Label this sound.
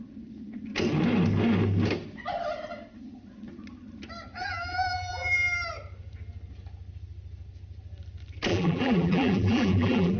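tractor engine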